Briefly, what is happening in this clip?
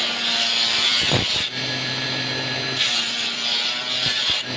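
Homemade electric wood-turning machine running with a steady hum.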